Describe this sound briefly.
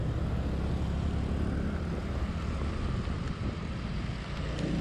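Automatic scooter engine running steadily while riding.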